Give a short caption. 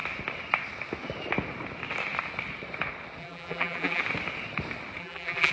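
Ground-level firework fountain spraying sparks.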